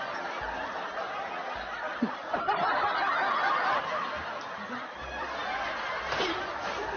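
Several people laughing without a break, a canned laugh track.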